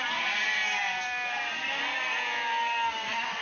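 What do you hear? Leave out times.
A flock of penned sheep bleating, many calls overlapping almost without a break.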